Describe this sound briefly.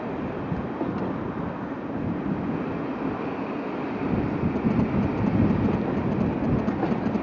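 A diesel-hauled passenger train running along the line, heard from on board.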